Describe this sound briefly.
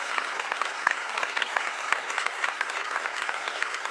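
A large audience applauding: many hands clapping in a dense, steady patter.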